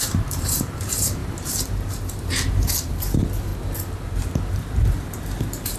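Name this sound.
spoon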